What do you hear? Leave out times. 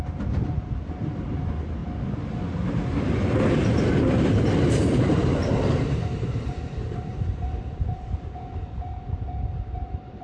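Japanese level-crossing warning bell ringing in a steady repeating pattern.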